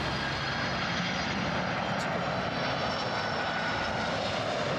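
Boeing 767-300ER freighter's twin General Electric CF6-80C2 turbofans on landing approach, gear down, passing low overhead: a loud, steady rushing jet roar with a faint high whine, its pitch sinking slightly as the aircraft goes past.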